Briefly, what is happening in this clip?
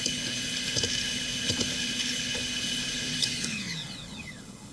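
Toshiba MK1401GRRB 15,000 rpm 2.5-inch SAS hard drive spinning up.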